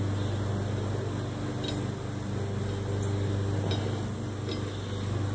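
A steady low mechanical hum with a few faint light ticks.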